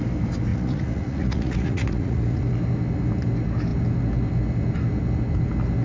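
A steady low hum runs under everything, with scattered faint clicks from kittens chewing chicken and rice off a plastic plate, thickest a second or two in.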